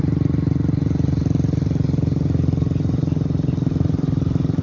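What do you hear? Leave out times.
Small engines running steadily at an even cruising speed, with no revving or gear changes; one of them is a 125 cc offroad go-kart engine.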